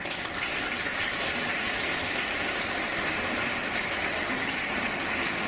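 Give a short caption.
Audience applauding.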